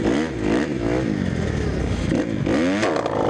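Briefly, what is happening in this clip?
Dirt bike engines revving hard in rising and falling surges as the bikes are ridden through deep mud.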